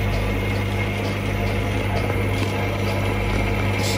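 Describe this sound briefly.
Steady low mains-frequency hum with an even hiss from running aquarium equipment.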